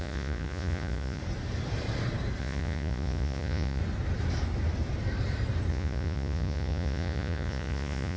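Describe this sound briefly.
Double-stack intermodal freight train rolling past close by: a steady heavy rumble of wheels on rail.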